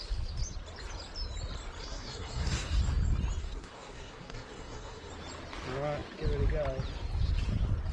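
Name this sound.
bird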